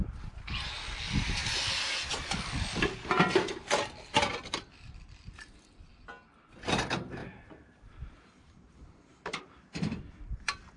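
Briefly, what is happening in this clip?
Scrap being handled and loaded.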